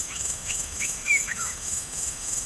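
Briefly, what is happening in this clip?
A steady, rapidly pulsing high insect chorus, like crickets, with scattered bird calls over it.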